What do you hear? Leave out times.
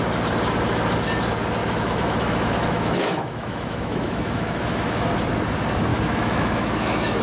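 Antique belt-driven circular sawmill running steadily.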